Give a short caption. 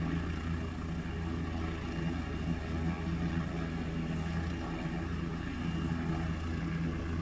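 Air ambulance helicopter running on the ground before take-off, a steady low hum of engines and rotor that holds level throughout, heard from inside a car.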